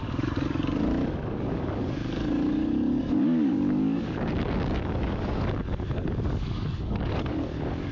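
Supermoto motorcycle engine running under throttle, heard close up from the rider's helmet, with the revs rising and falling about halfway through and climbing again at the end.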